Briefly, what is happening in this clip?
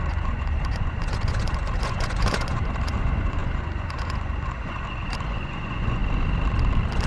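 Motorcycle engine running steadily while riding on a rough dirt road, with heavy wind rumble on the microphone and scattered clicks and knocks.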